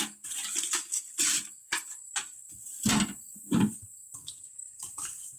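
Irregular knocks, clatters and scrapes of things being handled and moved on wooden boards and shelves, with a few heavier thumps about one, two and a half and three and a half seconds in. A faint steady high tone runs underneath.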